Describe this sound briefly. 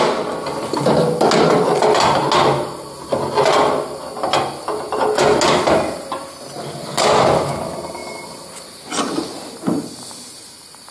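Metal knocks and clinks of a steel permanent casting mold being handled, opened and clamped shut, with loose zinc castings clattering on the steel table.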